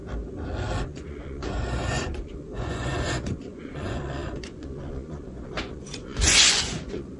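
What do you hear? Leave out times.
An edge beveler shaving the edge of dyed veg-tan leather: short scraping strokes at uneven intervals.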